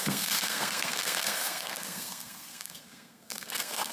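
Large cardboard furniture carton rustling and scraping as it is handled and lowered onto the floor. Near the end, scissors crackle through its packing tape and plastic wrap in a run of sharp clicks.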